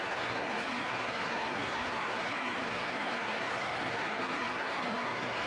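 Steady background hiss with a faint, even low hum and no distinct events.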